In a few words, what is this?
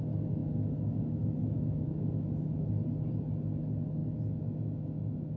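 airplane cabin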